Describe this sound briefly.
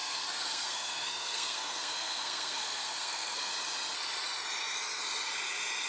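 Brazing torch flame hissing steadily with a faint wavering whistle as it heats aluminium plate and alloy braze rod.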